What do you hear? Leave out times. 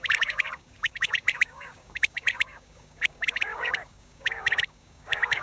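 Rain quail calling over and over in quick runs of sharp, rasping notes with short gaps between them. It is a recorded lure call of the kind played at night to draw quail into nets.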